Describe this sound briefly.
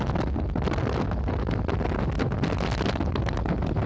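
Wind rumbling steadily on the microphone over small sea waves washing and breaking against shoreline boulders.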